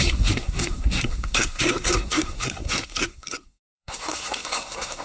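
A rotating beater churning watermelon flesh into juice inside the hollowed-out rind: a wet churning with a rapid pulsing hum and clicking. It cuts off about three and a half seconds in, and a quieter wet sound follows.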